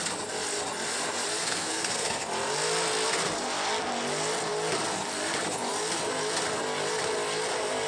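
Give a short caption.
Twin-turbo V8 of a Holden ute held at high revs in a sustained burnout, the engine note rising and falling over the continuous hiss and squeal of the spinning rear tyres.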